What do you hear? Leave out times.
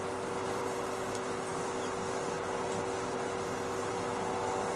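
A chalkboard being wiped with a cloth: soft rubbing over a steady machine hum.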